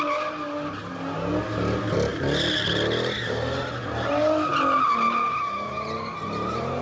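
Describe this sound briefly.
Cars doing donuts: engines revving up and down again and again over continuous tyre squeal.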